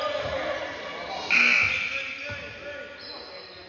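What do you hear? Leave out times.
Indoor basketball game: a basketball bouncing on a hardwood court and sneakers squeaking, with indistinct shouts from players and spectators, all echoing in a large gym.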